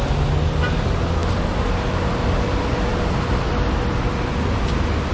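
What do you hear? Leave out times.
Steady city street traffic noise, heaviest in the low end, without a break.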